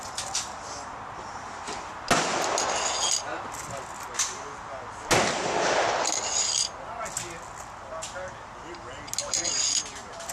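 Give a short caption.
Gunshots on a shooting range.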